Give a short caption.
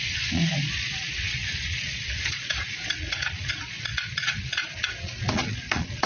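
Garlic and ginger sizzling in melted margarine in a steel wok, with a metal ladle scraping and clicking against the pan.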